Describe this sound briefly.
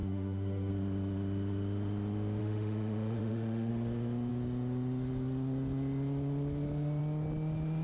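Kawasaki Ninja ZX-25R's 250 cc inline-four running through a Yoshimura R11 aftermarket exhaust under way.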